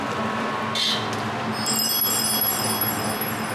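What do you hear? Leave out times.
Chimes ringing.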